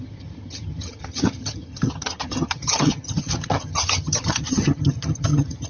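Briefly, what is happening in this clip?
Hands kneading soft bread dough on a glass tabletop.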